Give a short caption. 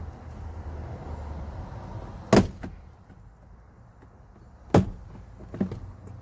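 Plastic retaining clips of a Ford Escape front door trim panel popping loose as the panel is pried off: a few sharp snaps.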